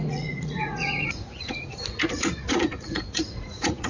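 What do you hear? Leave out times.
Metal socket wrench clinking and clicking against a bolt and nut as it is fitted and turned, in many short irregular taps.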